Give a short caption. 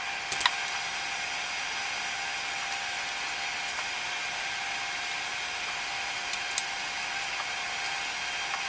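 Steady background hiss with faint whining tones, broken by a few light clicks and knocks.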